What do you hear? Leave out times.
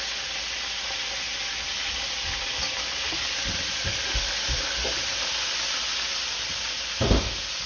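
Two whole pigeons frying in hot oil in an aluminium pan, sizzling steadily, with scattered scrapes and clicks of a metal slotted spatula turning them. One louder knock comes late on.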